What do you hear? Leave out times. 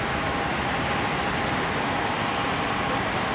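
Steady roar of road traffic passing on the boulevard beneath, an even rushing noise with a faint steady tone running through it.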